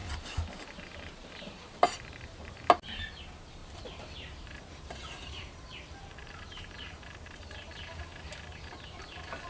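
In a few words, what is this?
cleaver chopping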